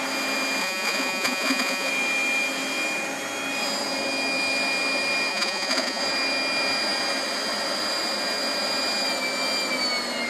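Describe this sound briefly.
Corded electric leaf blower running steadily with a loud whine over rushing air.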